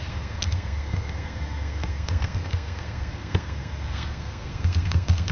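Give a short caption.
Computer keyboard keystrokes, typed slowly and unevenly as single clicks with pauses, over a steady low hum.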